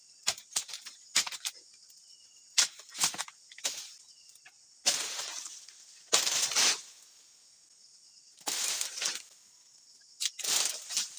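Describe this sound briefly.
Repeated sharp chopping strikes of a dodos, a chisel blade on a long pole, cutting into oil palm frond bases, sometimes in quick runs of two or three.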